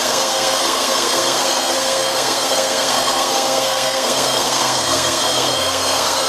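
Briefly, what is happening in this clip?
CNC router running a machining pass: a steady high whine and rushing noise from the spindle cutting the workpiece, with a lower hum that comes and goes as the axes move.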